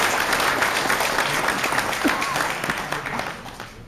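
Audience applauding, with one pair of hands clapping close by over the clapping of the room; the applause dies away near the end.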